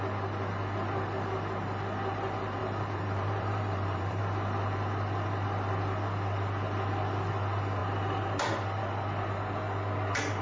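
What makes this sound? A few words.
pipe bender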